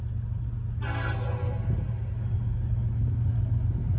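An approaching CSX diesel freight locomotive's air horn starts sounding about a second in, distant and fading to a fainter note, over a steady low rumble.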